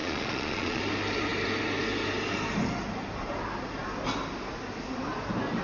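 Steady ambience of a busy indoor food court: a constant low hum with crowd chatter in the background, and one sharp click a little past halfway.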